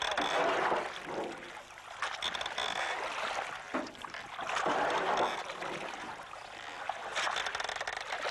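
Oars pulling a rowboat through river water, a swishing splash that swells and fades with each stroke, every two to three seconds.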